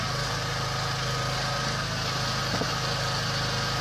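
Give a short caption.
The small 9 hp petrol engine of a towable backhoe runs steadily, driving the hydraulics while the bucket digs and dumps gravel. A few sharp knocks of the bucket and stones cut through the engine noise.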